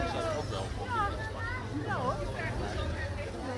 The annual Dutch celebration of Koningsdag (Kings day) with markets, fair and many different events. Recorded with a Zoom H2 with binaural mics.